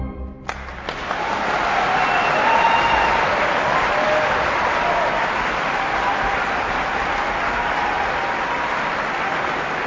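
Concert audience applauding right after the last note of the violin and orchestra dies away. The applause breaks out within the first second, swells, then holds steady, with a few voices calling out in it.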